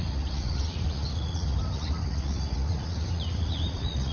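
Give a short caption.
Birds chirping in quick trills over a steady low outdoor rumble.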